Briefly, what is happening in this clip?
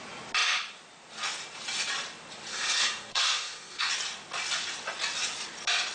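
Aluminum plate sliding and scraping over a glass sheet as a large neodymium magnet drags it from underneath, with about six sharp clinks of metal knocking on the glass.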